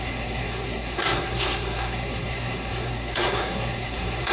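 A metal spatula scraping across the steel top of a Blackstone griddle three times, sharp strokes about a second in, just past three seconds and near the end, as a burger patty is scooped off. Under it, burger patties frying with a steady sizzle.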